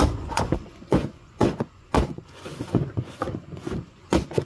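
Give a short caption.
Machete blade chopping a bamboo pole.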